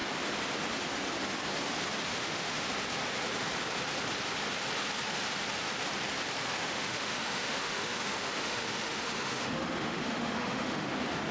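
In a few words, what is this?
floodwater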